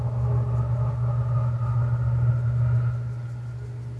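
Steady low hum with fainter higher steady tones above it; the higher tones fade away a little after three seconds in, leaving the low hum.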